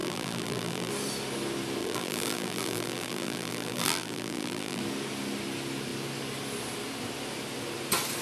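Metal spatula scraping and clinking against a small metal baking tray as cookies are lifted off. Two sharper clinks come about four seconds in and near the end, over a steady background hum.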